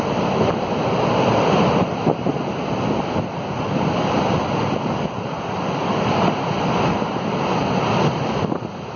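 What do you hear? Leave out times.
Storm surf: heavy waves breaking and washing over a rocky shore and concrete slabs, a continuous loud rush that swells as each wave breaks. Wind gusts across the microphone.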